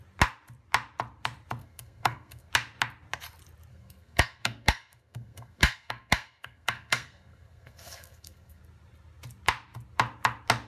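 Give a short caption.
A cleaver chopping raw shrimp into a paste on a wooden cutting board.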